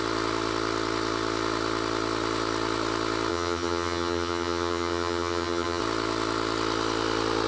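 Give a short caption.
Built-in 12-volt air compressor of a JFEGWO 6000A jump starter running steadily as it inflates a car tire, a constant motor hum.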